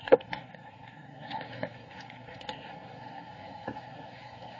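Handling clicks and knocks from a metal diving flashlight being fitted and screwed back together by hand: one sharp click early on, then a few lighter taps, over a steady low hum.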